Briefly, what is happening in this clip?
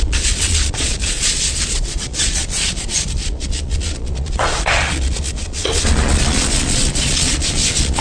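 Small detailing brush scrubbing a black steel wheel around its lug nuts in many short, quick strokes. A microfiber towel wipes the rim.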